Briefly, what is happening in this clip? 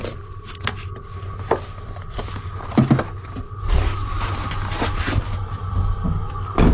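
Rummaging in a pickup truck's cab: rustling and scattered knocks as things on the floor are moved and leather work gloves are picked up, over a low steady hum.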